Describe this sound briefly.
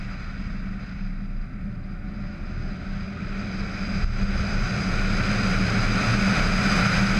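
A VW Tiguan driving along a road, heard from a camera mounted outside on the car: steady wind rush over the microphone mixed with engine and tyre noise.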